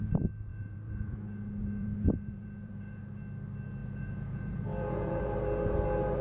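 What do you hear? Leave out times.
Approaching freight train led by a GE ES44DC diesel locomotive, its engine rumble growing closer.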